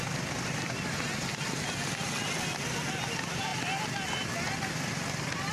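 Motorcycle engine running steadily at road speed with wind on the microphone, and faint shouting voices in the second half.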